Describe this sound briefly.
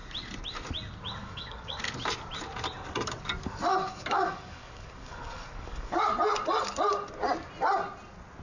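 A dog barking in short bursts.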